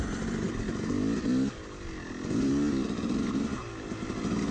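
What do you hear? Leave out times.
Two-stroke dirt bike engine pulling away under throttle.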